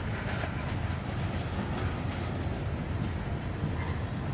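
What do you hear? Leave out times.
Freight cars of a manifest train rolling past with a steady rumble and the clack of wheels over rail joints.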